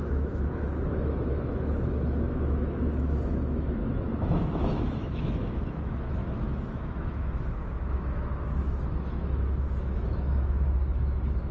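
Wind buffeting the camera microphone: a steady, loud low rumble that swells and eases a little, with a faint thin high whine running underneath.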